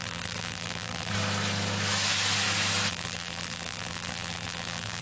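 Fish pieces sizzling as they fry in very hot oil in a wok; the sizzle swells about two seconds in as another piece is laid into the oil. A steady low hum runs underneath.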